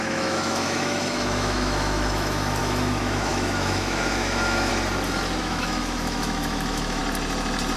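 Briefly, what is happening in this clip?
TYM T264 compact tractor's diesel engine running steadily under hydraulic load while the front loader and grapple work, its note dipping and recovering a couple of times.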